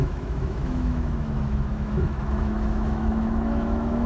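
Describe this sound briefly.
2017 Porsche 911 engine, with road and wind noise, heard from inside the cabin on track. The car brakes and downshifts into a corner.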